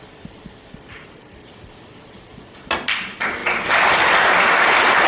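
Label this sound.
applause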